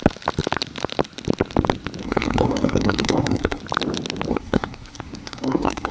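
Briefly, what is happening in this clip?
Thunderstorm wind and rain.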